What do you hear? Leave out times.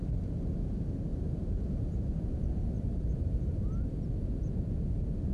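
Steady low rumble of wind buffeting the camera's microphone.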